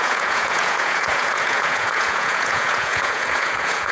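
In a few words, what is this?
audience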